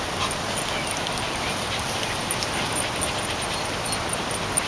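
Dogs playing, heard faintly over a steady background hiss, with scattered faint high ticks.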